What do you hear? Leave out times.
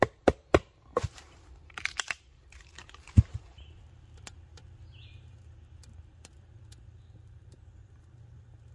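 Bushcraft knife being batoned into a small log with a wooden stick to split it.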